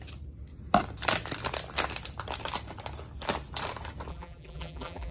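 Packaging crinkling and rustling as it is handled, in irregular scrunches, loudest about half a second in.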